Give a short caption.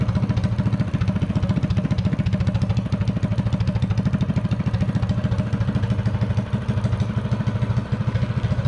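DuroMax 208cc single-cylinder four-stroke minibike engine, fitted with a Mikuni VM22 carburetor and timing advanced about 8 degrees, idling steadily.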